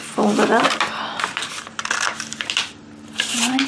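Sheets of printer paper being handled, smoothed and folded by hand: dry rustling with many short crisp crackles and taps. A brief murmured vocal sound comes about half a second in.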